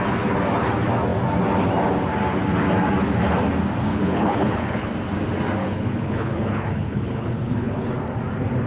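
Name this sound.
engine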